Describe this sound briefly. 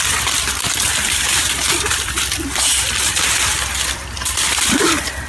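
Sticks tapping and rustling in a dry bush: an irregular run of crackles and snaps.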